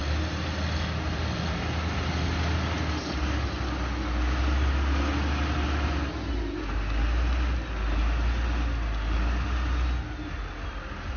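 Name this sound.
motor grader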